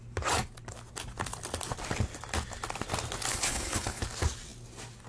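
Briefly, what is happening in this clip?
Clear plastic shrink-wrap being torn and peeled off a trading-card hobby box: irregular crinkling and crackling.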